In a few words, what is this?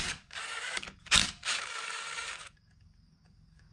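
cordless drill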